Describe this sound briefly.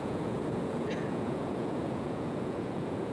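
Ocean surf washing onto a beach: a steady rushing wash that swells and eases slightly, with a few faint brief high sounds.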